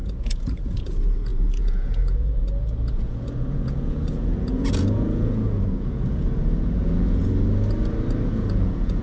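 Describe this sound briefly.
In-cabin sound of a Skoda Fabia II's 1.6 TDI common-rail four-cylinder diesel driving through town, with steady low road and tyre rumble.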